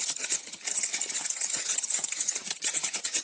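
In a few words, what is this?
rain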